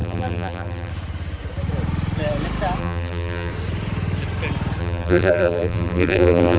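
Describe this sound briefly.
Motorcycle engine running as the bike pulls away and rides along.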